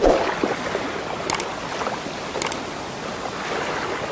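Steady watery rushing ambience, like water moving past a boat or a stream. A dull thump comes about a quarter second in, and two quick sharp double clicks come about one and a half and two and a half seconds in.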